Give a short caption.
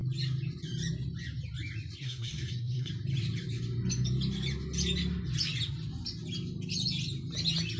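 Birds chirping busily with many quick, high calls and a few falling notes.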